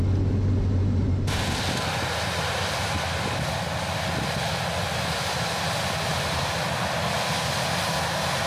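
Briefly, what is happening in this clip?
Large farm harvest machinery running steadily, a deep engine rumble.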